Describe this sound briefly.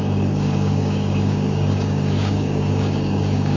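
A steady low hum with a few pitches stacked together, running evenly without change.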